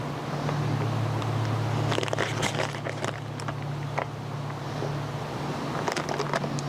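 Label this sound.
foil wrapper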